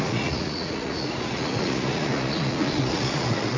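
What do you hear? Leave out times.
New York City subway trains in an underground station: a steady hum from a train standing at the platform.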